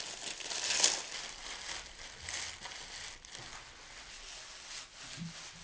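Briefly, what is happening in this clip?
Aluminium foil crinkling and crumpling as it is folded and pressed around pieces of beef.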